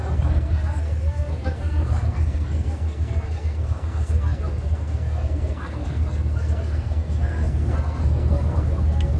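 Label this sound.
boat engine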